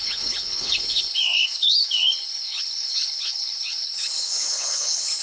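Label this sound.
insects and birds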